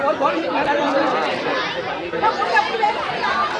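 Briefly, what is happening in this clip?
Crowd of men shouting and chattering, many voices overlapping.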